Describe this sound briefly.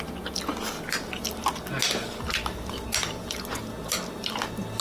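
A person eating soft oatmeal fast from a bowl with a spoon.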